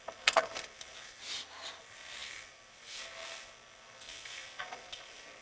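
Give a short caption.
Scrapes, rubbing and scattered sharp knocks from a chimney inspection camera being worked down a masonry flue.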